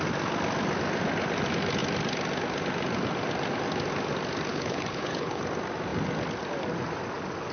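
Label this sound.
airplane engine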